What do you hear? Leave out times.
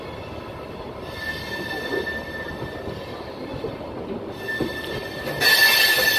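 Train wheels squealing against the rails as the Duronto Express coaches take a curve.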